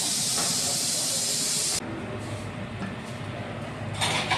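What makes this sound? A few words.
hiss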